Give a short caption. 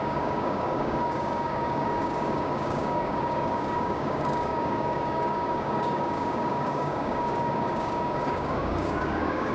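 1999 Orion V CNG transit bus.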